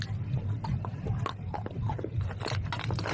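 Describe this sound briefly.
Close-up crunching of hard baked-clay pot pieces being bitten and chewed.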